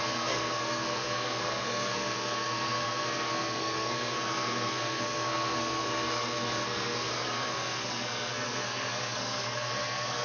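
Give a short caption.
Steady rushing hiss with several steady humming tones from a running glass-column still, vapour bubbling through its copper bubble-cap plates during a spirit run.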